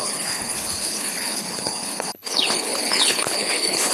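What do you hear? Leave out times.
Lakeside ambience: a steady high-pitched insect drone, with a few short falling bird chirps and scattered faint clicks.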